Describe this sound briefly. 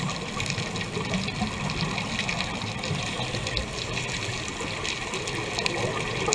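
Scuba diving heard underwater: a steady muffled wash of water, with louder bubbling surges a few times as divers breathe out through their regulators.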